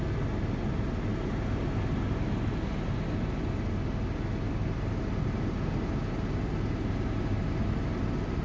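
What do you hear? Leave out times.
Tour helicopter's engine and rotor running steadily in cruising flight, a constant heavy drone with a faint steady whine over it.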